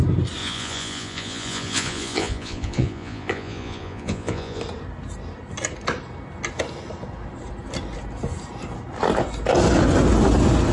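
Vertical blind slats clicking and knocking as they are pushed aside, then a loud clack about nine and a half seconds in and a steady rush of sound as the sliding glass balcony door is opened.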